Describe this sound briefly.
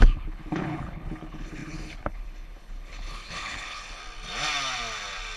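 Dirt bike engine running and revving on a ride, its pitch rising and falling, with knocks, clatter and sharp clicks from the bike moving over rough ground.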